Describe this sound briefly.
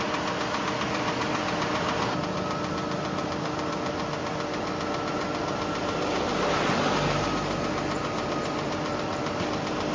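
The engine of a truck-mounted boom crane running steadily while the boom raises the work basket, with a few brief swells in engine speed.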